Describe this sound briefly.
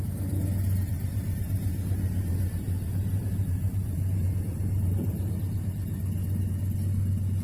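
Small-block Ford V8 of a 1983 bullnose Ford pickup running with a steady low rumble.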